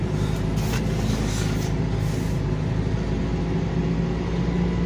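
Mitsubishi 2.6-litre four-cylinder engine of a 1981 Plymouth Reliant K wagon idling steadily while still warming up, heard from the driver's seat.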